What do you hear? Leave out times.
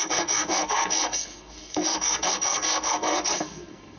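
A coin scratching the coating off a Millionaire Club scratch-off lottery ticket.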